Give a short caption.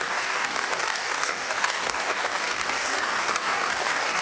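Concert audience applauding steadily, many hands clapping together without a break.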